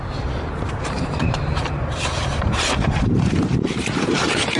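Handling noise: scattered clicks and scrapes close to the microphone over a low rumble, busiest about three seconds in.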